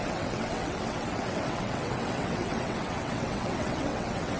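Fast-flowing floodwater rushing down a street, a steady rushing noise, with rain mixed in.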